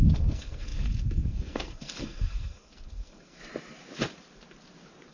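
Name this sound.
wind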